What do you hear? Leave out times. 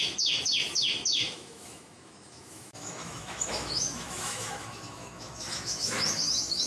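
A bird chirping.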